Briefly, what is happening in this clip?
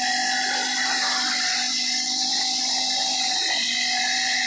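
Four-stroke ATV engine running at a steady pitch while the quad drives across sand.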